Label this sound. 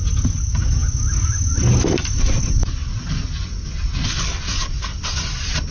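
insects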